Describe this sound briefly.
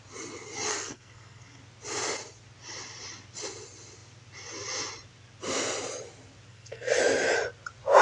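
A person breathing hard while holding a plank.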